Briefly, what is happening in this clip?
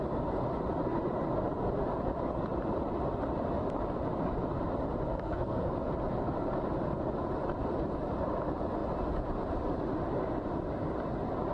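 Cyclone wind and heavy rain: a steady, even rush of noise with no breaks.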